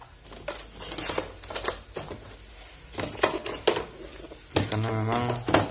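Hard plastic toolbox trays and tools being handled: scattered light clicks and knocks as items are moved and set into the compartments.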